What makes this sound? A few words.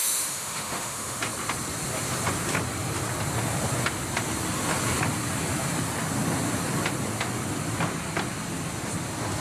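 steam locomotive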